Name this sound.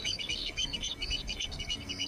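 bird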